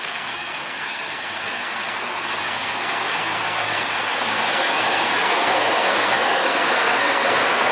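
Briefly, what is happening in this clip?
Light rail trains and wet-street traffic in the rain.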